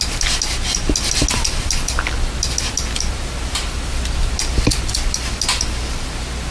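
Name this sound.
computer mouse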